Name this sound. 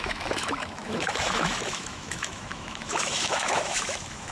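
fish splashing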